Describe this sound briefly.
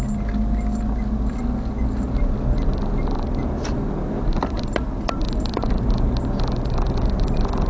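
Low engine and tyre rumble of a passenger car, heard inside the cabin, building as the car pulls away from a standstill and drives on. Sharp clicks and knocks come at irregular intervals.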